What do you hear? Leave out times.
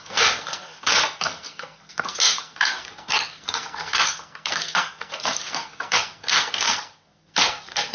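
Steel-toe wellington boots stamping again and again on an orange plastic toy on a tile floor. The plastic cracks and crunches as it breaks, and hard fragments clatter over the tiles, in an irregular run of sharp knocks.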